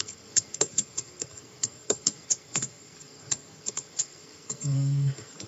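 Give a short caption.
Computer keyboard being typed on: irregular single keystrokes as numbers are entered.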